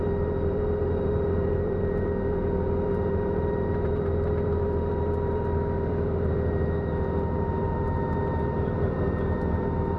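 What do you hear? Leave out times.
Kamov Ka-26 helicopter in flight, heard from inside the cockpit. Its two Vedeneyev M14V-26 nine-cylinder radial engines run at a steady working power over a low drone, with the steady siren-like whine of the engines' iron cooling fans on top.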